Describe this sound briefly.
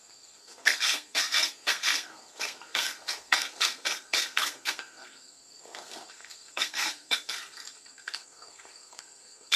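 Hand hammer striking a red-hot froe eye on an anvil to forge-weld it, with the anvil ringing after each blow.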